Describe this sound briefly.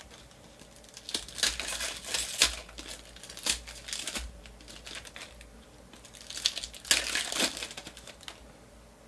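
Plastic foil trading-card pack wrappers being torn open and crinkled, in four bunches of rustling with short pauses between.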